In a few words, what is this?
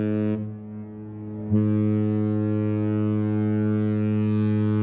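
ship horn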